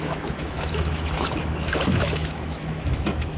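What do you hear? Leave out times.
A small fishing boat's motor idling with a steady low hum, while a hooked yellowtail (jurel) is grabbed by hand and lifted out of the water.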